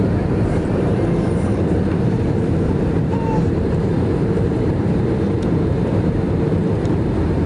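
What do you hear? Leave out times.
Airliner cabin noise from a window seat over the wing: the underwing turbofan engine and the airflow make a loud, even rumble with a faint steady hum, as the plane descends on approach.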